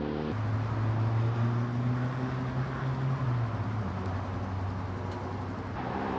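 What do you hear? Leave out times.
Road traffic going by.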